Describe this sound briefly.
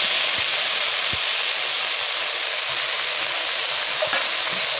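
Chopped red amaranth greens sizzling in hot oil in a wok.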